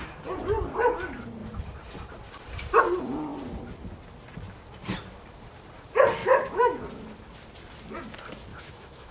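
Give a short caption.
Harnessed sled dogs barking and yelping, with several loud calls that fall in pitch.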